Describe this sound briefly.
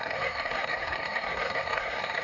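66/80cc Chinese two-stroke bicycle engine kit running steadily under way on a motorized bicycle.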